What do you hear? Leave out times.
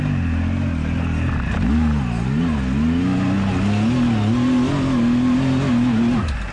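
Turbocharged Yamaha YXZ1000R three-cylinder engine driving under throttle, heard from the cockpit, its revs rising and falling repeatedly as the throttle is worked.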